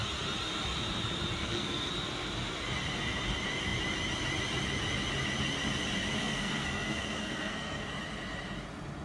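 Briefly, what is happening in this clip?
London Northwestern Railway Class 350 Desiro electric multiple unit pulling away: a high traction-motor whine in several tones rises slightly in pitch over a steady wheel-on-rail rumble.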